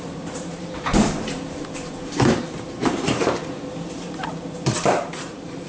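Plastic containers and dishes being handled on a table: four sharp knocks and some lighter clatter between them, over a steady low hum.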